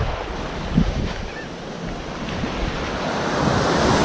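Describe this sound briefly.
Small waves breaking and washing up on a sandy shore, the surf rising and falling.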